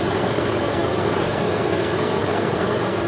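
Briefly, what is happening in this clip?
Jiangdong 8 hp single-cylinder diesel engine running steadily at a constant speed, belt-driving a coffee grinding mill.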